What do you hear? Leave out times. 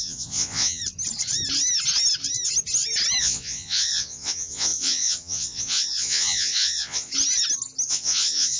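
Dense, busy chatter of many overlapping high-pitched sunbird chirps and twitters.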